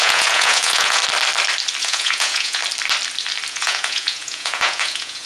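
Fresh curry leaves frying in hot coconut oil with mustard seeds: a loud sizzle that is strongest at first and dies down over a few seconds, with sharp pops and crackles throughout that grow sparser.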